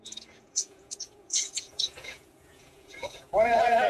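A rider breathing hard into a voice-chat microphone during a hard effort: several short, sharp puffs of breath, then a loud, short voiced sound near the end with no clear words.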